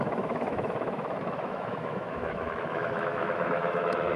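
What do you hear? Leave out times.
Sikorsky UH-60 Black Hawk helicopter, its rotors and twin turbine engines running continuously as it carries a slung load on a long line.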